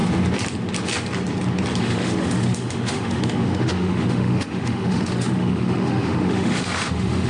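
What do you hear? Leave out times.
Plastic zip-lock freezer bags crinkling and rustling with many small crackles as hands handle bags of green beans and press one flat.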